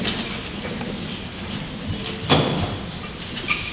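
Room sound of a school auditorium as a concert band settles before playing: a low rustle and shuffle with a few sharp clicks and knocks, the loudest about two and a half seconds in.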